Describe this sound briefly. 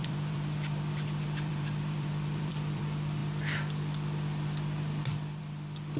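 Metal scraper blade scraping and ticking against an LG Optimus G's phone frame, clearing leftover glass and adhesive from the old screen's seat.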